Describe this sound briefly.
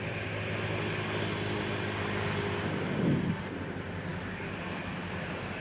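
Steady hum of a motor vehicle engine going by.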